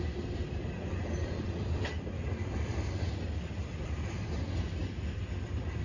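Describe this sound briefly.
Freight train cars (tank cars and covered hoppers) rolling past close by: a steady, loud rumble of steel wheels on the rails with clickety-clack over the rail joints.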